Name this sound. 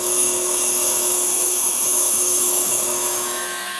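bench grinder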